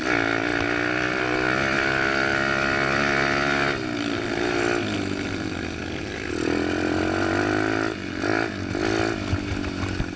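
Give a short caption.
Single-cylinder dirt bike engine heard from on board under race riding, revving up, shifting and dropping back again and again as the rider works the throttle through the corners.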